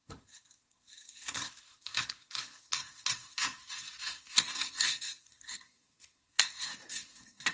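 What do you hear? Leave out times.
Kitchen knife slicing through a peeled raw onion on a glass cutting board: crisp crunching cuts with the blade clicking on the glass, in irregular runs of strokes with short pauses between them.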